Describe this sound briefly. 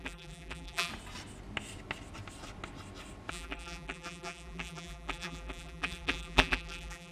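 Chalk writing on a blackboard: faint, irregular taps and scrapes as words are chalked out.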